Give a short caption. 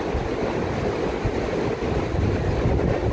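Steady, continuous wash of Gulf surf breaking along the beach.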